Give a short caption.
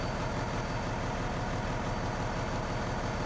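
Ship's engine room with the auxiliary diesel generator sets running.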